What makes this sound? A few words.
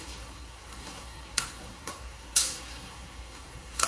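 spatula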